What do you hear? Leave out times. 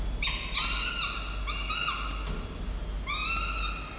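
Peregrine falcon chicks giving a run of short, thin begging calls, about a dozen in quick clusters, while being fed.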